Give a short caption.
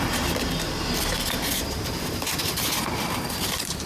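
Glued black paper being wrapped and pressed around a cardboard toilet paper roll by hand: faint rustling of paper and card with a few small clicks and taps.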